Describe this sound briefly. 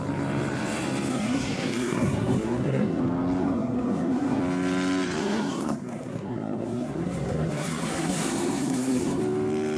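Supermoto motorcycle engines revving up and dropping back again and again as the bikes brake into corners and accelerate out, with more than one bike heard at once.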